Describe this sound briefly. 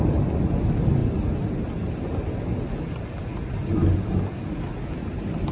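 Steady rain falling through a thunderstorm, with thunder rolling.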